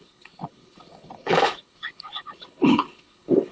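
Brief, scattered snatches of people's voices over a live-stream connection, with short pauses between them and a short noisy burst like a cough about one and a half seconds in.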